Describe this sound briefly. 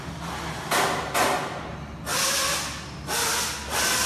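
Factory workshop noise.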